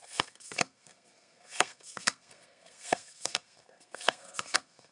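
Pokémon trading cards being flipped one at a time through a hand-held stack, each card snapping sharply against the others, often two snaps close together, about every second.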